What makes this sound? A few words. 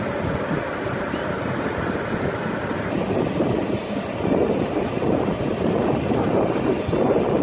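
travel lift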